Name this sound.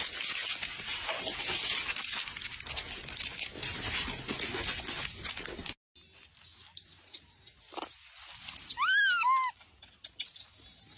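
monkey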